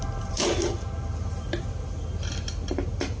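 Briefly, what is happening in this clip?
Faber-Castell Connector felt-tip pen handled and tapped on paper while dotting in a pattern.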